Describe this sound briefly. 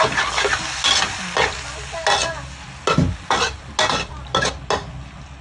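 Pork belly pieces sizzling in a hot wok while a metal spatula stirs and scrapes them around.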